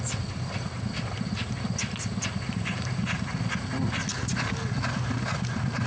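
Hoofbeats of a racehorse galloping on a dirt training track: a rapid, continuous run of low thuds.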